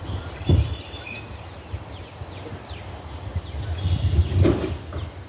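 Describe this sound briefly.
Footsteps and a few sharp knocks over a low, uneven rumble, with faint chirps in the background.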